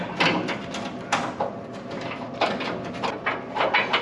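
A wrench working a washer mounting bolt: a string of irregular metal clicks and clinks, several a second, as the tool is set on and turned against the bolt.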